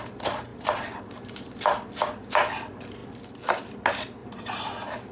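Kitchen knife chopping green onions on a round wooden cutting board: about eight sharp knife strikes at uneven intervals, some in quick pairs or threes.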